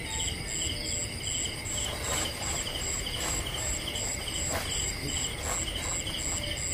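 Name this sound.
crickets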